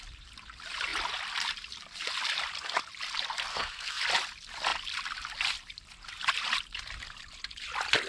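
Muddy shallow water being sloshed and splashed, in repeated surges with short wet splats, as when mud and water are worked through by hand or foot.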